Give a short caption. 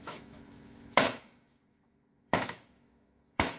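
Meat cleaver chopping duck meat on a round wooden chopping block.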